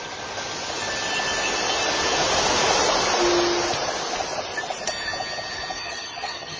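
Hot thermal water pouring from a spout into a marble bathtub: a steady rushing hiss that swells about two and a half seconds in and then eases off.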